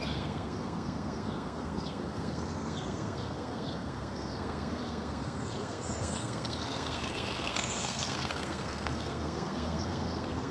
Manlleu, Barcelona, España - Passeig del Ter 2
Passeig del Ter 2